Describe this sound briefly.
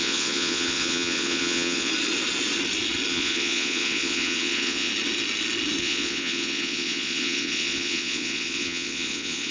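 I&J ground-drive sickle bar mower cutting hay. Its reciprocating cutter-bar knife and wheel-driven gearing run steadily as one horse pulls it along.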